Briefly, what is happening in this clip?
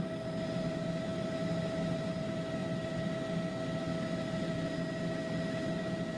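Helicopter in flight, heard from inside the cabin: a steady, loud engine and rotor drone with a constant high whine at a few set pitches.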